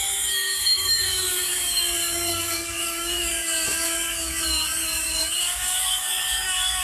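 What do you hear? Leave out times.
High-speed rotary tool spinning a black felt polishing bit loaded with coarse GOI paste against a titanium knife handle scale.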